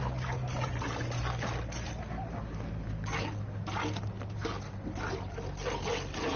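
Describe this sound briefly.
A cow being milked by hand.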